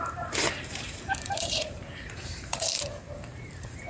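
Blue-and-gold macaw biting and crunching into a green mango held in its foot: a few short crunches, the loudest about three seconds in.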